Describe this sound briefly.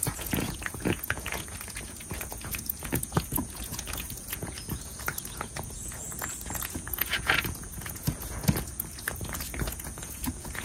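Cats eating dry food: faint, irregular crunching and clicking of kibble being chewed.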